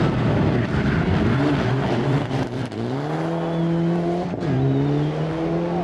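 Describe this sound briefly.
Rally car, a Mitsubishi Lancer Evolution, sliding through a corner at speed. A dense rushing noise comes first.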